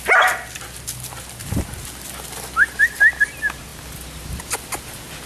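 A dog gives one sharp bark just under half a second in. Around two and a half seconds in comes a quick run of four short, high chirps, with small scattered clicks throughout.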